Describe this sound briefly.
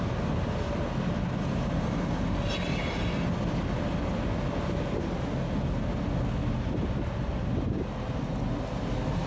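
Liebherr 974 crawler excavator's diesel engine running steadily under load as it digs and swings.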